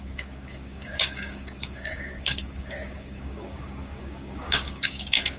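Sharp plastic clicks and snaps as a razor and its small plastic travel case are handled and worked open, a few scattered clicks with a louder cluster near the end.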